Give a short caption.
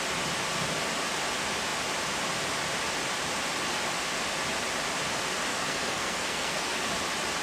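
Steady rushing cabin noise inside a Sydney Trains K-set double-deck electric train carriage on the move, with a faint steady high hum under it.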